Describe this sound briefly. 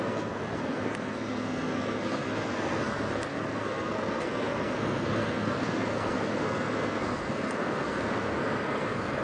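Diesel engine of a Western Star semi tractor idling steadily.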